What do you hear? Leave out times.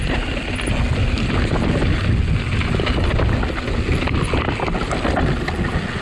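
Mountain bike being ridden. Wind buffets the microphone while the tyres rumble and the bike rattles and clicks over an uneven track.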